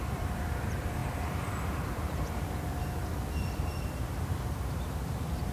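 Steady low rumble of a train, heard under wind noise.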